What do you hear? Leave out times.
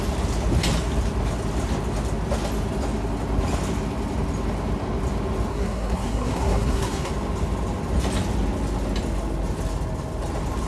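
Scania NewOmnicity city bus heard from inside the passenger cabin while driving: a steady engine and road rumble with several short knocks.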